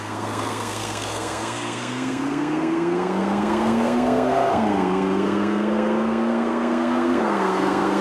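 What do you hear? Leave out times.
Sports car engines accelerating away, each rev climbing in pitch and stepping down at the gear changes.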